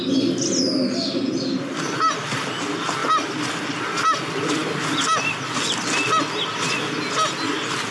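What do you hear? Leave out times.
Geese honking.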